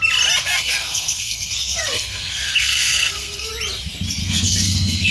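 Parrot chick squawking harshly, call after call, while its beak is held open for hand-feeding. A low steady hum comes in about three-quarters of the way through.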